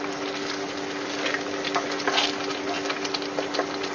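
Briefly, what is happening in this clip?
Spicy shrimp broth boiling in a wok. It starts as quieter, scattered bubbling pops.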